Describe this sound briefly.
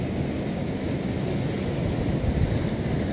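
Steady noise of wind on the microphone mixed with sea surf, heaviest in the low end.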